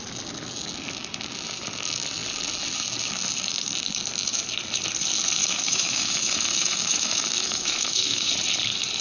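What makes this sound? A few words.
sizzling meat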